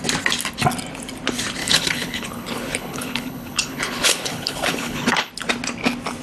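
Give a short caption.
Close-miked eating of rice porridge: wet chewing and mouth sounds, with many sharp clicks and scrapes of a spoon against a plastic takeout container.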